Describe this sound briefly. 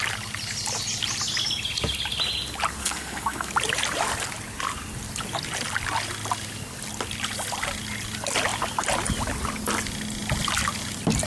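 Kayak being paddled across calm water.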